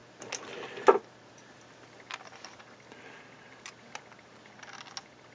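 Small screwdrivers clicking and knocking against a small plastic cooling fan as a split lock washer is worked onto its shaft. A sharp click comes right at the start and the loudest knock just before a second in, followed by scattered faint ticks and scrapes.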